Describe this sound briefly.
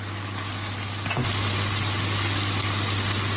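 Chicken pieces sizzling in oil and spice paste in an enamelled cast-iron pot.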